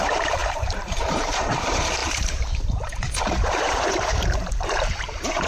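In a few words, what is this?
water splashing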